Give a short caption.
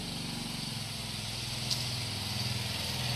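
Small motorbike engine running as the bike rides in and draws closer, growing louder.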